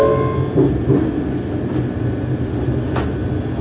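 Class 385 electric multiple unit: a steady warning tone fades out about half a second in, two thuds follow about a second in, and the train hums low and steady under a rumble. A single sharp click comes near the end.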